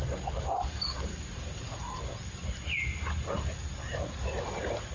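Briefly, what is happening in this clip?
A macaque eating ripe papaya: wet chewing and lip-smacking, with soft mouth clicks and bites at irregular intervals.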